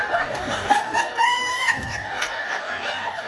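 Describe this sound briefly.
An audience laughing and chuckling, with several voices overlapping.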